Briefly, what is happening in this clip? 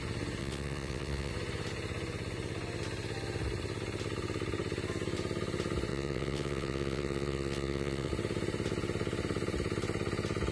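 A small engine running steadily at an even speed, a continuous drone.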